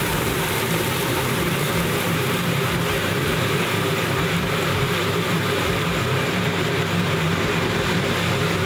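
Electric roller grain mill running steadily, crushing malted barley as grain is poured into its hopper. It makes a loud, even motor hum with a dense grinding noise over it.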